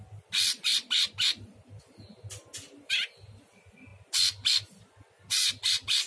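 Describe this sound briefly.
Caged cucak cungkok leafbird calling in harsh, rasping notes.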